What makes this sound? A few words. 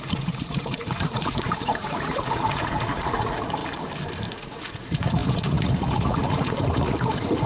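scuba bubbles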